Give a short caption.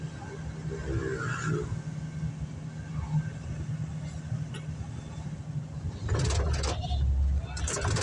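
Engine and road noise inside a moving van's cabin, a steady low drone while driving.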